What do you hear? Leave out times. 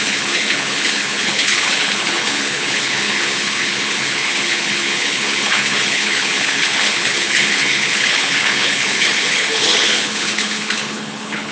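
Round-stick (dowel) machine running steadily, its cutter head turning square wooden blanks into round handles for shovels and brooms. There is a constant hum and hiss of cutting, with scattered short knocks.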